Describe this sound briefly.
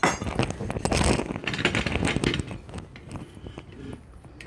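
Wire whisk beating sugar into a mixture in a small ceramic bowl, a fast run of metal clicks and scraping against the bowl.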